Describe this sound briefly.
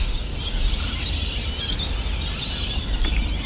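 Outdoor ambience: a low wind rumble on the microphone with faint bird chirps in the background.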